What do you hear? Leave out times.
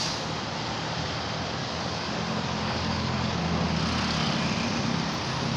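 Road traffic: a steady rush of passing vehicles that swells as they go by.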